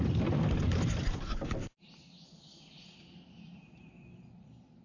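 Loud close-up rustling and crackling on the microphone for about two seconds, cutting off abruptly. Then faint bird chirps over a low steady hum.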